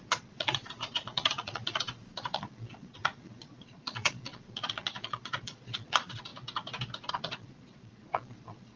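Typing on a computer keyboard, entering a username and then a password: runs of quick key clicks broken by short pauses.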